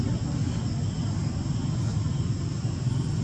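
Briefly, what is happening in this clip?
Steady low background rumble.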